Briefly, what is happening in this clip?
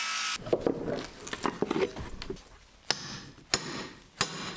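Old hardwood floorboards being pried and torn up.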